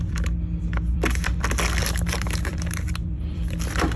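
Crinkling of small plastic zip-lock parts bags being handled and picked up: a run of crackles about a second in, and one sharper crackle near the end.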